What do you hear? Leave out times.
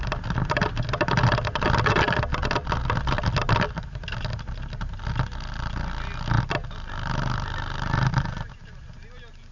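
Off-road 4x4's engine running at low revs in the cabin.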